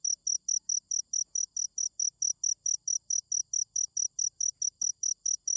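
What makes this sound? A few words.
cricket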